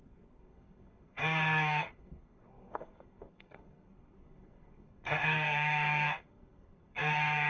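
A loud buzzing tone at one steady pitch, sounding three times with sudden starts and stops: a short blast about a second in, a longer one of about a second near the middle, and a third at the end.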